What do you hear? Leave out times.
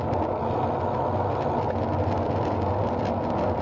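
Steady rush of wind over a bike-mounted camera's microphone, mixed with tyre noise on asphalt, as a road bike rides along at speed.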